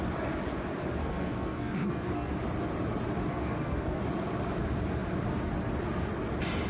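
Pastry production line machinery and its conveyor belt running with a steady mechanical din. There is a brief louder knock about one and a half seconds in and a few short hissing bursts near the end.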